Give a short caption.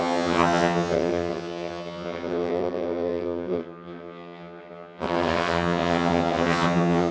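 Toyota Yaris hybrid WRC rally cars, with turbocharged 1.6-litre four-cylinder engines, accelerating hard past in several separate passes. The engine note climbs in pitch and drops back on each gear change, loudest as each car goes by.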